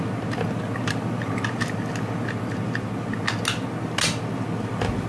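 Small plastic clicks and taps from the housing of a Silvercrest electric salt and pepper mill being turned and fitted together by hand, with a few louder clicks about three and a half seconds in and the sharpest just after.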